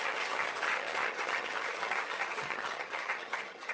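Audience applauding, many people clapping, tapering off near the end.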